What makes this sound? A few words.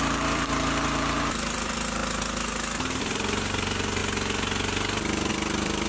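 water pump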